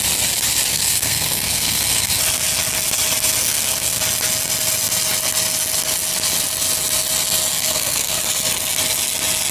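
Stick-welding (SMAW) arc on a 1/8-inch 7018 electrode at about 115 amps, running steadily as a cap stringer bead is laid on small-diameter Schedule 160 steel pipe. A faint steady tone joins about two seconds in.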